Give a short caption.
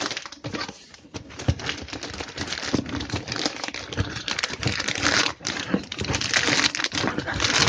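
Plastic mailer bag crinkling and rustling in irregular bursts as hands tear it open and pull a cardboard shoe box out of it.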